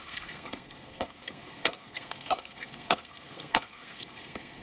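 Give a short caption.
Schrade SCHF42 fixed-blade knife chopping into a live locust branch.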